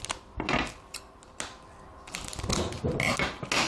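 A foil trading-card pack crinkling and tearing open in a series of sharp crackles, one just under a second in and the loudest cluster about three seconds in.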